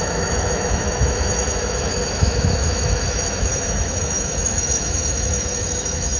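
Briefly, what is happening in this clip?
Train wheels squealing on the rails: several thin high-pitched squeal tones over a steady running rumble.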